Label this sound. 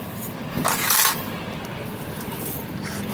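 pouring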